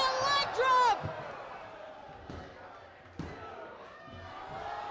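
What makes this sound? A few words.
wrestling ring impact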